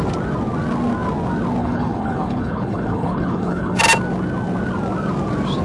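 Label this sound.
police siren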